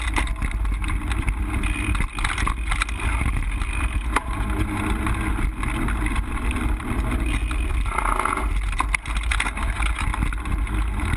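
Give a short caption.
Mountain bike riding fast over dirt singletrack, heard from a handlebar-mounted camera: a steady rumble of wind and tyre noise, with many small clicks and rattles from the bike over bumps.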